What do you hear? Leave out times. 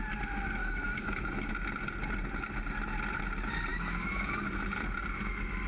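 Dirt-track race car's engine heard from inside the cockpit, running hard and loud, its pitch rising and falling repeatedly as the throttle opens and lifts around the oval.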